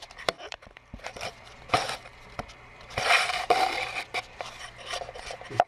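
Scraping and rubbing at the edge of a toilet's flush valve seat to take off a ridge that keeps the flapper from sealing: irregular scrapes and knocks, with longer rasping strokes about one and a half seconds in and again around three seconds in.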